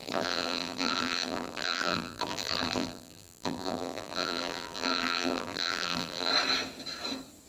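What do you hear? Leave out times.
Steel spoon scraping and stirring around a metal pan as semolina cooks in boiling water and thickens, in repeated strokes with short pauses.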